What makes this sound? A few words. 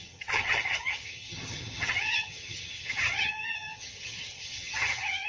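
cat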